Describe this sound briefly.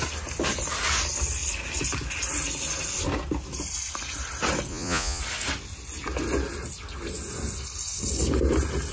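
Handheld pump sprayer spraying water onto a Jeep's door seams and windshield.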